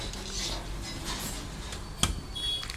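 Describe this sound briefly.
Clicks and knocks from a DLP projector's optical engine (lens, focus unit and colour-wheel housing) being handled and set down on a wooden workbench, over a steady low hum.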